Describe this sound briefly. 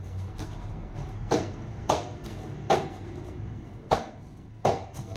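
Large knife chopping a red snapper into steaks on a chopping board: about eighteen sharp knocks at an uneven pace, often in quick pairs, as the blade cuts through the fish and strikes the board. A low steady hum runs underneath.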